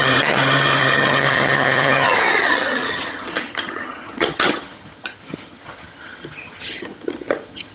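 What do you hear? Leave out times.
Kenwood Titanium Chef Patissier XL stand mixer's 1500-watt motor running steadily at low speed, its dough hook working eggs into a yeast dough.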